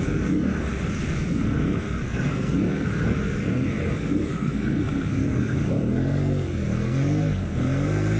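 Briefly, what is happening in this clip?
Polaris Sportsman 1000XP ATV's twin-cylinder engine running under throttle.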